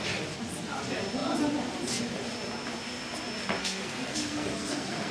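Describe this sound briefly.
Indistinct voices of people talking in the background.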